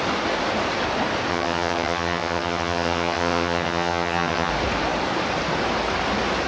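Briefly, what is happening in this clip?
Fast-flowing river rushing over rocks and small rapids: a steady rush of water.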